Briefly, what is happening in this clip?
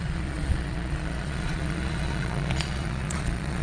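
A steady low mechanical hum runs throughout.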